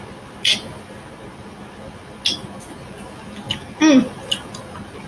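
A few short, sharp clicks, about five of them spread out, with a brief voiced sound a little after four seconds in.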